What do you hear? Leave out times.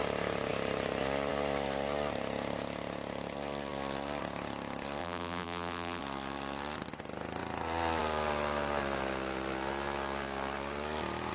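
Small engine running, its pitch repeatedly rising and falling.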